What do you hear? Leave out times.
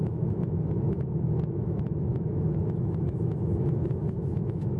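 Cabin noise inside a Boeing 737-900ER in flight, heard from a window seat: a steady, unchanging low rumble of the engines and the air rushing past the fuselage.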